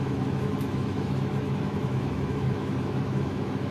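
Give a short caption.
Steady mechanical hum throughout, with a few short light clicks.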